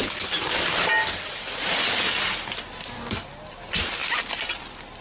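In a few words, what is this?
chopping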